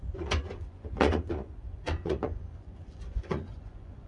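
A sheet-metal repair panel being handled, giving a string of short knocks and rattles over a steady low rumble.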